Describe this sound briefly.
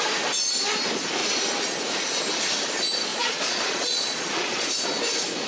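Covered hopper cars of a freight train rolling past: a steady wheel-on-rail rumble with frequent clacks as wheels pass over rail joints, and a thin high squeal from the wheels.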